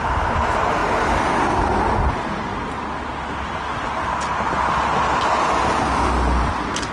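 Cars passing on the road alongside, with tyre and engine noise swelling. The first pass builds and cuts off sharply about two and a half seconds in; a second rises, peaks and fades near the end.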